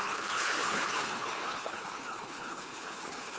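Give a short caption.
Ocean surf.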